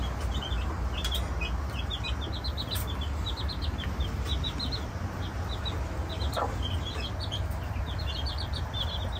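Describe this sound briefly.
Domestic chicks peeping.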